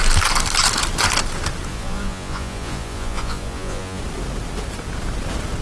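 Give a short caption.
Wrappers of 2018 Topps Update baseball card packs crinkling and tearing as they are ripped open by hand, in two bursts.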